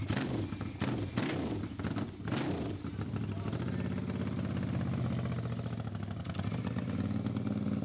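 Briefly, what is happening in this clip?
Ducati 900SS cafe racer's V-twin engine running through a nasty-sounding exhaust as the bike pulls away and rides off.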